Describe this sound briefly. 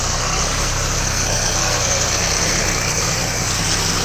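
Deutz-Fahr Agromaxx 4050E tractor's diesel engine running steadily as it drives a round straw baler through the field.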